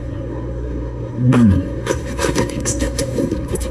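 White foam shipping box being handled and worked open on a counter: a loud squeak about one and a half seconds in, then a run of scratchy clicks and crackles.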